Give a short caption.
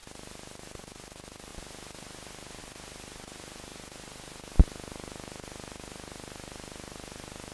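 Steady hiss of an old newsreel film soundtrack with no commentary.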